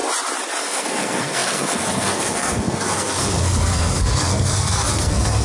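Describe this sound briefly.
Clear plastic wrapping crinkling and rustling as it is pulled off a rolled foam mattress.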